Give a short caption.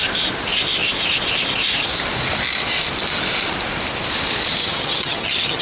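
A paintbrush scrubbing watercolour paint onto textured watercolour paper.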